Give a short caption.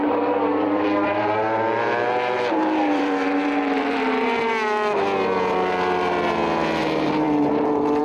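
Honda RC213V MotoGP racing motorcycle's 1000cc V4 engine running hard on track, its pitch rising and falling over and over, with several sudden breaks as it shifts gear and comes off and back on the throttle.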